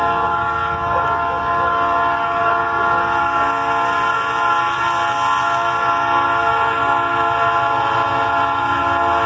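Diesel locomotive's air horn held in one long, steady blast, a chord of several notes, over the low rumble of the approaching train.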